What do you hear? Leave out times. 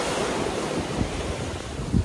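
Sea waves breaking and washing up a beach, with wind buffeting the microphone.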